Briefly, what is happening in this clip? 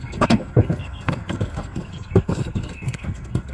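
Irregular metallic clicking and scraping from hand work on rusted locking pliers.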